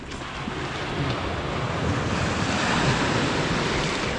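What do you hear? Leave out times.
Surf breaking and washing around the hull of a small open boat in shallow water, with wind buffeting the microphone.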